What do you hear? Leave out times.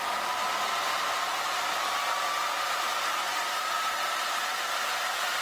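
Delta cooling fan on a Tesla K80 spinning up to full speed under PWM control, because its temperature sensor reads 80 degrees.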